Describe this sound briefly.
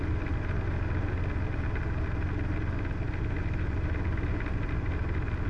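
Robinson R22 helicopter's four-cylinder piston engine and main rotor running steadily while hover-taxiing, heard from inside the cockpit.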